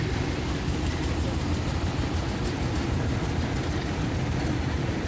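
Fire truck engine running steadily as a low, even drone, driving the pump that feeds the hoses.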